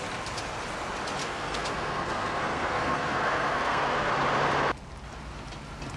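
Road vehicle passing close: its tyre and running noise swells steadily louder, then cuts off suddenly about four and a half seconds in.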